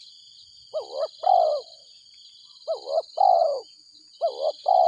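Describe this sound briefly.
Spotted dove cooing.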